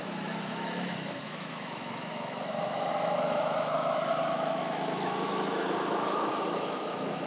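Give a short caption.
A motor vehicle passing.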